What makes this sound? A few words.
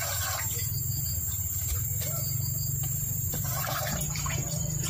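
rooster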